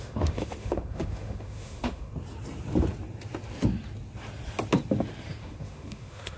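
Scattered soft knocks and rustles from a phone being handled while its holder moves around the snowmobile, over a low rumble. The knocks are loudest about two and a half, three and a half and four and a half seconds in.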